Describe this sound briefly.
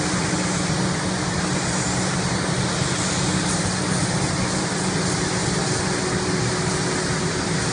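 Steady hum and rushing air of spray-painting equipment, a constant machine drone under an even hiss, with faint flickers of air in the high range that come and go.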